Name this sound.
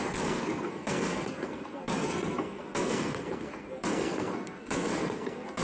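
fireworks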